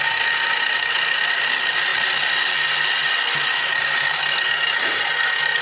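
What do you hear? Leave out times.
Small milling machine running steadily with a high, even whine, its bit cutting into the wooden handle scale on a bayonet's steel tang.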